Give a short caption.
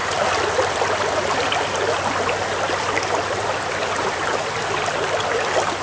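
Shallow trout stream flowing over riffles in a steady wash.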